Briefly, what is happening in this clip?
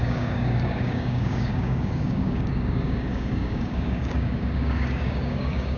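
A steady low engine drone, as from a vehicle or machine running at idle.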